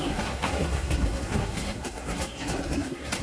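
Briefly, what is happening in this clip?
Pigeons cooing again and again, with a couple of sharp knocks as the milker bucket's lid and hose are handled.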